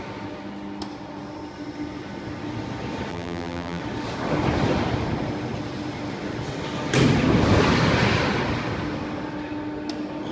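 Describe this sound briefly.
Flying-carpet amusement ride running on test.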